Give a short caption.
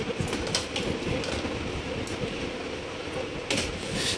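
Scattered small clicks and knocks of the disassembled ThinkPad T420's plastic and metal chassis parts being handled, over a low continuous background sound.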